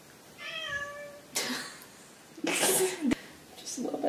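A single meow, about half a second long, sliding slightly down in pitch, followed by two short breathy sounds, the louder one near three seconds in.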